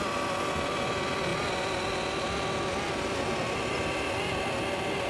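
Radio-controlled scale model of a Liebherr mobile crane truck driving slowly with a trailer in tow: a steady engine-like running sound with several held tones.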